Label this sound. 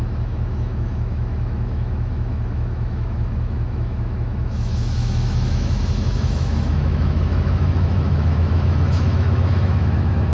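diesel locomotive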